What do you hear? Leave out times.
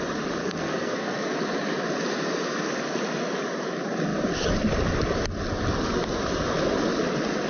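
Rushing whitewater splashing around a kayak and paddle as it runs a river rapid, with wind buffeting the camera's microphone.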